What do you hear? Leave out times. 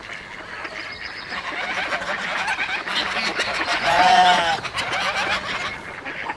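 Animal calls.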